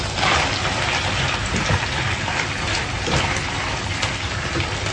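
Raw chicken cubes dropped into a pan of hot oil and ginger-garlic paste, sizzling and crackling steadily. There is a sharp hit as they go in, and the sizzle is loudest just after.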